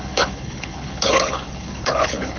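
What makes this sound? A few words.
stirring spoon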